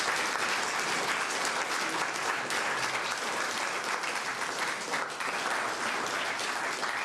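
An audience applauding: many people clapping at once, a dense, steady patter.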